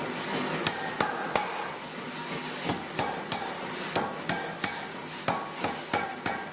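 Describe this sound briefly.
Power hammer repeatedly striking a hot Damascus steel billet in quick runs of blows, drawing it out towards a square bar. The machine's steady running noise carries on between the strokes.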